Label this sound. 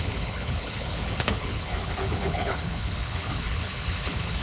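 frying food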